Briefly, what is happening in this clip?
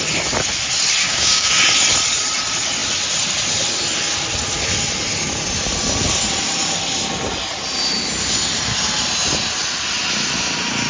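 Mi-17 helicopter's twin turbine engines and rotor running, a steady dense din.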